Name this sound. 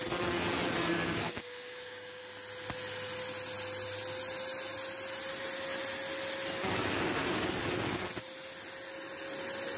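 angle grinder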